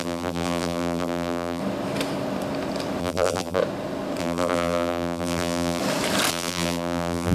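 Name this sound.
baking paper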